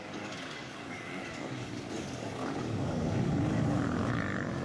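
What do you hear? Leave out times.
A pack of enduro motorcycles accelerating hard off a mass start.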